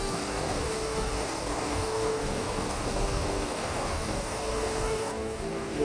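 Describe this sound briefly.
Ground-level fountain jets spraying and splashing onto stone paving as a steady water hiss.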